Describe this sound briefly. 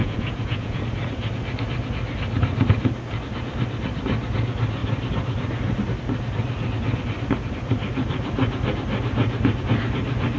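Bone folder rubbed rapidly back and forth over glued leather and bookboard, a continuous dry scratching of quick strokes over a low steady hum, pressing down uneven spots in the board.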